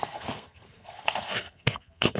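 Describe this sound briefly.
Thin plastic carrier bag rustling and crinkling in irregular bursts as it is handled around a plastic food container.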